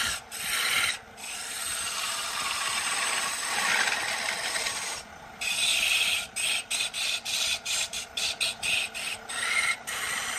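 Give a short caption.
Turning chisel cutting into a spinning cedar blank on a wood lathe: a rough scraping hiss of shavings being cut. It comes in runs of short strokes with brief breaks, and in a few longer, steadier passes.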